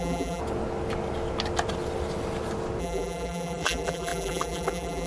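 Plastic housing of a car door control module being handled and pressed back together around its circuit board: small scattered clicks and rattles, with one sharp snap about three and a half seconds in as a part clips into place. A faint steady hum lies underneath.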